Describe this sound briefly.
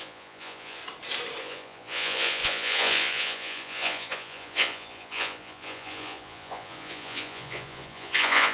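Thin PVC drop-ceiling tiles being flexed and pushed up through a ceiling grid.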